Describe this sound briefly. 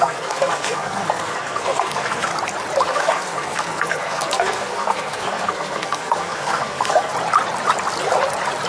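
Running water trickling and splashing steadily, with many small sharp plinks scattered through an even rush.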